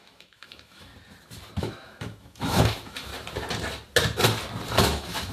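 A tall cardboard box being cut open with scissors: irregular scraping, rustling and knocking of cardboard and packing tape, starting faintly after about a second and louder from about three and a half seconds in.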